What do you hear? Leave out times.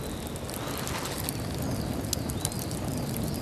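Wood campfire crackling: irregular sharp pops and snaps over a steady soft hiss of burning sticks.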